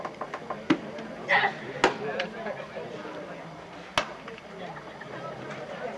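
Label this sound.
catcher's mitt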